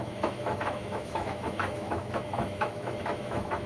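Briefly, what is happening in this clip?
LG Direct Drive 6 kg front-loading washing machine tumbling a load in the wash cycle: water sloshing and wet clothes slapping and knocking in the turning drum, over a low motor hum.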